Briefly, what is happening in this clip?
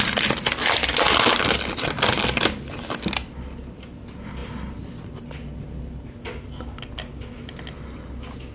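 Foil wrapper of a trading-card pack being torn open and crinkled by hand, in two spells.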